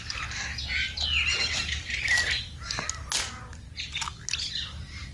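Birds calling in the background, with one sharp crack about halfway through as a hen's egg is broken against the brass bowl, followed by a few faint clicks.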